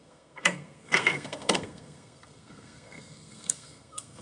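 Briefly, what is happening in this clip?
Knocks and clatters of handling in a capsule-hotel pod as luggage is set down and the pod's pull-down shade is worked by its handle.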